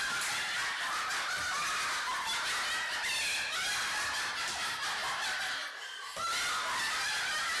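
Women laughing hysterically, with loud, high-pitched, wavering cackles that break off briefly about five and a half seconds in.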